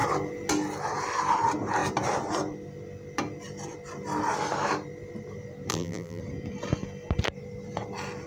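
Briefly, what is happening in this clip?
A spatula scraping around the bottom and sides of a kadai as boiling milk is stirred continuously, in repeated strokes, with a few sharp knocks of the spatula against the pan. The constant stirring keeps the thickening milk from sticking and burning.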